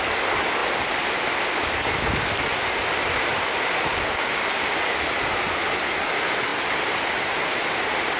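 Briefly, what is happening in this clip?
Steady outdoor hiss of woodland ambience.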